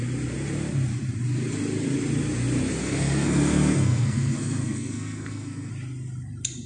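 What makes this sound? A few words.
vehicle engine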